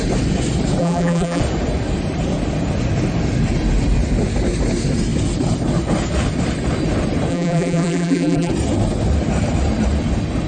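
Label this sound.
freight train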